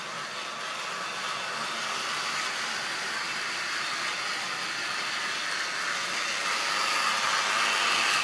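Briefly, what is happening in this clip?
Electric model railway train running along the track, a steady whirring of its motor and wheels.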